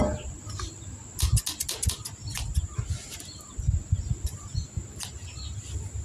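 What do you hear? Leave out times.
Scattered sharp clicks and taps from scissors and balloons being handled, over a faint steady high whine.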